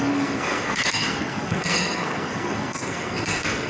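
A spoon clicking and scraping against a plastic bowl as sliced banana blossom is tossed and mixed, with several sharp light knocks scattered through.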